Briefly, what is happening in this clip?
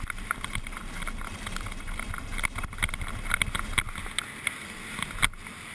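Gravity-powered carrilana racing cart rolling fast down an asphalt road: a steady rumble of its small hard wheels on the tarmac and the rattle of the cart body.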